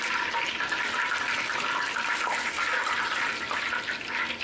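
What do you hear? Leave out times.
Batter-coated fish chunks deep-frying in hot oil: a steady, dense sizzle with fine crackling.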